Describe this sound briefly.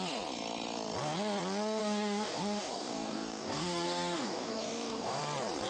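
Stihl petrol chainsaw carving into a birch block. The engine pitch drops and climbs back again and again as the throttle is worked and the chain bites into the wood and frees.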